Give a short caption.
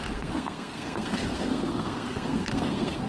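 Plastic ice-fishing sled dragged over snow-covered lake ice: a steady scraping hiss with frequent bumps and knocks.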